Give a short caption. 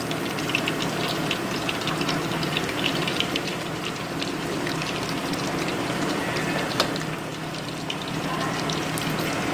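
Pork belly deep-frying in hot oil in a pot: steady sizzling with fine crackling throughout.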